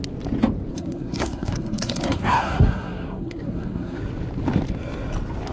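An engine running steadily, with scattered clicks and knocks over it and a short rattle about two and a half seconds in.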